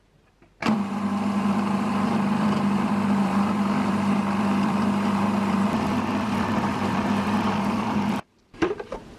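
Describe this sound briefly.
Food processor motor running steadily as its blade grinds hazelnuts into a crumbly meal that is starting to clump into paste.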